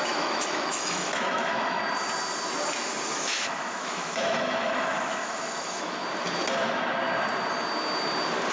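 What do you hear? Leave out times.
A 31.5 kJ CNC forging hammer striking hot-forged connecting rods.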